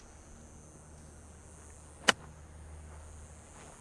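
A single crisp strike of an iron on a golf ball, a short approach shot toward the green, about two seconds in. A faint steady high-pitched hiss runs underneath.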